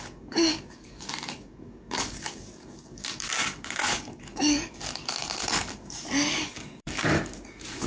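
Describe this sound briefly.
Small laminated cards being handled, peeled off and pressed onto the pages of a child's busy book: a dozen or so short, scratchy rips and taps at irregular intervals.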